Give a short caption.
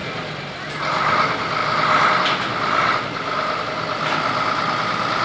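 Truck and tractor engines running.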